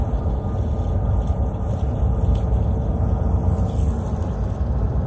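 Steady road and engine noise inside a moving car's cabin, with a few faint ticks.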